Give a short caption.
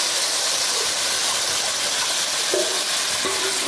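Batter poured into hot sunflower oil in a metal pan, sizzling and hissing steadily as it hits the oil.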